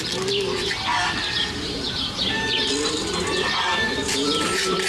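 Pigeons cooing over and over, with small birds chirping.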